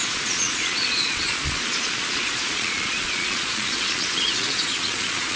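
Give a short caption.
Small birds chirping and singing repeatedly over a steady outdoor hiss.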